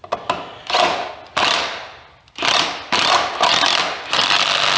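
12-volt Bosch cordless driver running a Tapcon masonry screw through an aluminium threshold into a concrete slab. It goes in about five short bursts, the last and longest near the end as the screw runs down.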